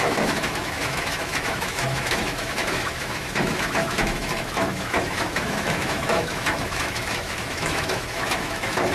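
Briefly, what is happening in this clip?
Rain falling on a tin roof: a steady hiss with heavier drops striking the metal at irregular moments, and a bird cooing in the background.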